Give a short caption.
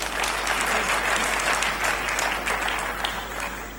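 Table tennis rally.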